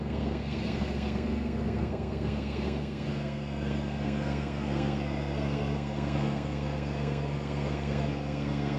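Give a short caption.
Purse-seine fishing boat's engine running steadily under way, a constant low drone over a steady rush of noise.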